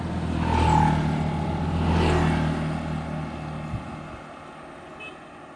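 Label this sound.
motor scooter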